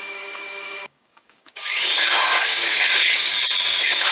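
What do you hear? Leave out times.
Small bench drilling/milling machine drilling into a steel tube.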